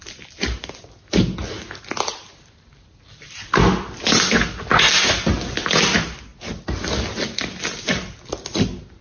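Hands folding, pressing and kneading a thick slime, making irregular sticky clicks and squelches as the slime is squeezed and pulled apart. The sounds come fastest and loudest in a stretch of rapid pressing in the middle.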